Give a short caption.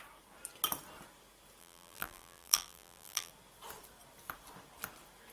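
Metal fork scraping and clinking irregularly against a ceramic bowl while mashing firm homemade cottage cheese.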